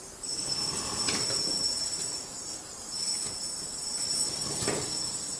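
High-pitched whine of an RC tracked vehicle's brushed electric drive motors, one driving each plastic track, in two stretches of a few seconds as it drives. Two knocks, about a second in and about four and a half seconds in, as the tracks climb over small wooden pallets.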